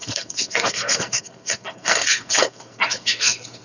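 A trading card being slid into a clear plastic sleeve and holder: a quick run of short, irregular plastic scrapes and rustles.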